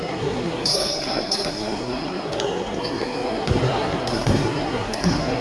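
Basketball being dribbled on a hardwood gym floor, a few bounces in the last couple of seconds, with sneakers squeaking on the court.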